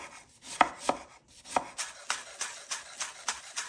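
Chef's knife cutting on a wooden cutting board: a few separate strokes slicing a lemon into thin rounds, then quick steady chopping of green onions at about four strokes a second.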